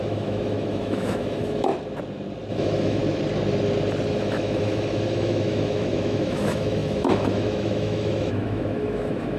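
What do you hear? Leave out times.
Pitched baseballs popping into a catcher's mitt.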